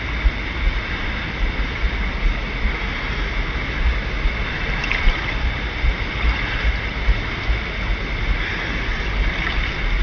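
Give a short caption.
River water rushing over rocks in rapids: a steady, even noise with a low rumble beneath and a few faint taps.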